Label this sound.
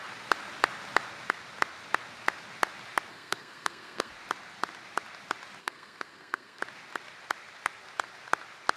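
applause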